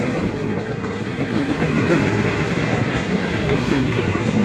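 Empty intermodal well cars of a Florida East Coast Railway freight train rolling past, their wheels making a steady, loud rumbling noise on the rails.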